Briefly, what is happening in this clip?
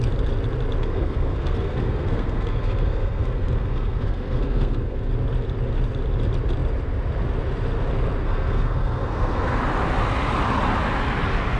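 Steady wind rumble on the microphone of a camera moving along a road, with road traffic.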